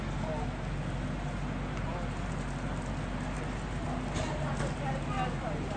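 A steady low engine hum, like a large engine idling, with faint voices of people talking in the background.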